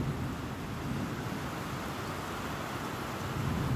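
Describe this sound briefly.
Steady rain falling.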